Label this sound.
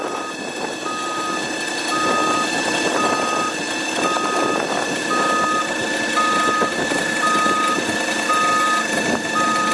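warning beeper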